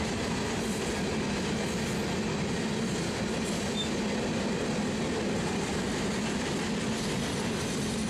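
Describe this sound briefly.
A freight train's covered hopper cars rolling past: a steady rumble of steel wheels on rail with clicking over the rail joints.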